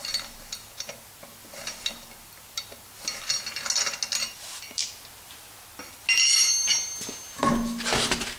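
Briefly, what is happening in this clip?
Hand lug wrench loosening and spinning off the lug nuts of a Z32 Nissan 300ZX's factory alloy wheel: irregular clusters of metallic clinks and clanks as the wrench engages the nuts and the loose nuts knock together.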